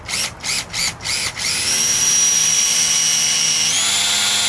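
Cordless drill with a 1 3/8-inch spade bit boring through a plastic bucket lid: a few short trigger bursts, then a steady motor whine that steps up in pitch near the end.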